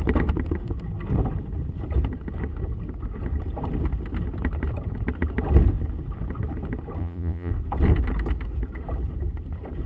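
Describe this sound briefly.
Gusty wind buffeting the camera microphone on a small boat on choppy water, heard as a low rumbling rush with irregular louder surges and water slapping the hull.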